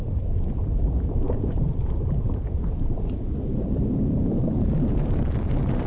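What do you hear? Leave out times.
Volcanic crater vent giving off a steady low rumble, with wind buffeting the microphone and scattered faint crackles.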